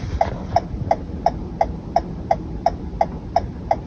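Toyota Camry hazard flasher ticking at an even pace, about three clicks a second.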